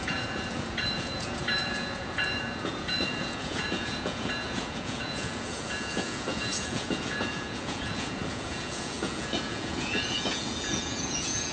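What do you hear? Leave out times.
Amtrak AEM-7 electric locomotive and Amfleet passenger coaches rolling past.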